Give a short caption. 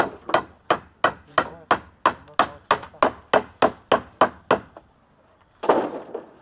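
Hammer blows on a bamboo frame joint, sharp wooden knocks. A few single blows come first.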